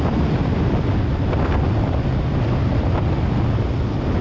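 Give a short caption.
Wind buffeting the microphone of a camera moving along a road: a loud, steady low rumble, with a few brief swishes through it.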